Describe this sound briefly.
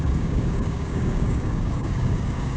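Kawasaki Ninja ZX-6R's inline-four engine at track speed under a heavy rush of wind on the helmet microphone.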